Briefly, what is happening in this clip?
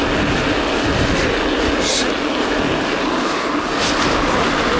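Scott Scale 990 mountain bike rolling along rough, patched asphalt: a steady tyre hum with wind buffeting the camera microphone in low gusts, and a few short sharp knocks from bumps in the road.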